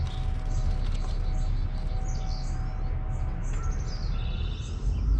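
Small songbirds chirping and warbling in short high notes, with a quick trill in the second half, over a steady low rumble.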